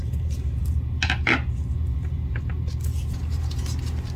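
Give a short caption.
Small metal handle fittings on a leather handbag clicking and tapping as the ends of a replacement strap handle are worked into place.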